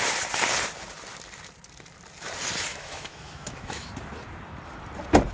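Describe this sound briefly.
Handling noise around a car's driver seat: rustling of a deployed airbag's fabric.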